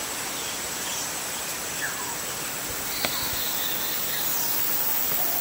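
Outdoor field ambience: a steady hiss with a thin, steady high insect tone and faint, scattered bird chirps, plus a single faint click a little past the middle.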